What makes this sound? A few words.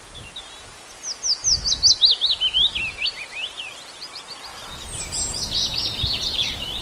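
sparrow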